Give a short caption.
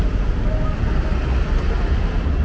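City street ambience: a steady low rumble of road traffic, with passers-by talking.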